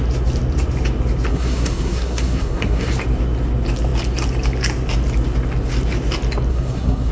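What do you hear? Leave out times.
Close-up chewing and biting of a mouthful of steak burrito bowl, with small clicks and scrapes of a fork in the bowl, over a steady low hum.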